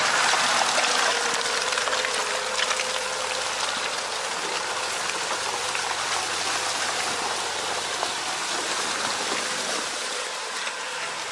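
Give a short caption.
Off-road vehicle working through mud and water: a steady rushing, splashing noise with a faint steady whine underneath.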